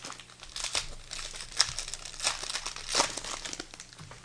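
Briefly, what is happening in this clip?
Foil trading card pack wrappers being torn open and crinkled, in two spells of irregular crackling.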